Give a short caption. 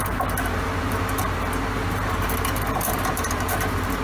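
Scattered light clicks, taps and scratches of a cockatiel moving about on a shelf, its feet and beak on hard surfaces.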